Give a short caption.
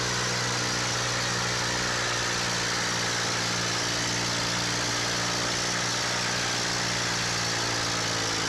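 John Deere 510 tractor's diesel engine revving up to full throttle and labouring under heavy load while pulling against a wheel loader.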